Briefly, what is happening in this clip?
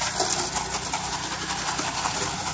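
Pressure washer engine running steadily, under the hiss of a rinse stream spraying from the wand and splashing onto vinyl siding and the porch soffit.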